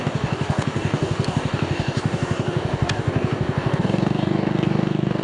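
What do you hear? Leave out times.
Motorcycle engine idling steadily with a fast, even beat after the bike comes to a stop.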